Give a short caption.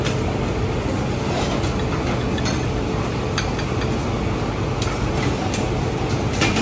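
Light clinks and taps of metal spoons against small copper saucepans and plates over a steady background hum.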